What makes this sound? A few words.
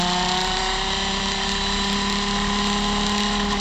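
kart engine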